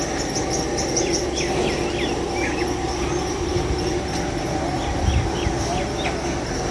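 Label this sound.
insects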